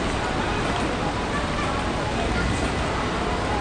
City of Sunderland - The City of Sunderland
A short, general day-in-the-life summary of a bustling, excited, active afternoon in and around the City of Sunderland.